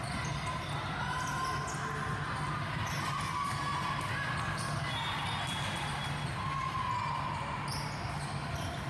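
Indoor volleyball rally: the ball is struck in sharp slaps, and shoes give short squeaks on the court, with voices calling in an echoing gym over a steady low hum.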